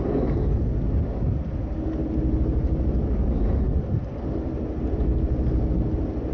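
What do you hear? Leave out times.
Wind buffeting the microphone on a small fishing boat at sea, a dense low rumble, with a faint steady hum that drops out and returns.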